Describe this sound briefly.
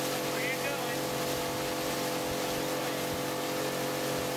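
Suzuki outboard motor running steadily, pushing a center console boat along at cruising speed.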